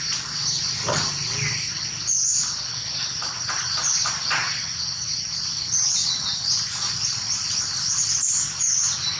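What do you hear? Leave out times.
Steady, high-pitched drone of insects.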